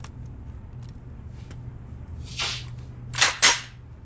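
Gunshots: a softer report about two and a half seconds in, then two sharp shots about a quarter second apart near the end, the loudest sounds here.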